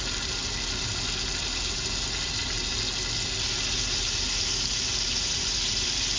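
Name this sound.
frying pan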